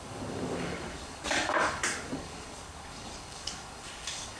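Kitchen utensil clatter during food prep: two sharp knocks about one and a half seconds in, then a few faint clicks.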